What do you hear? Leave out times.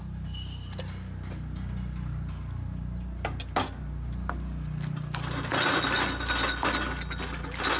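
A metal spoon clinking and scraping against a stone mortar while a stone pestle pounds and works a wet paste.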